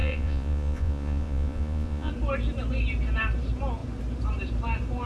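Steady low rumble inside a moving passenger train's carriage, with muffled, indistinct talking over it.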